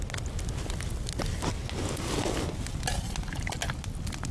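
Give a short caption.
Wood fire crackling, with irregular sharp pops and snaps.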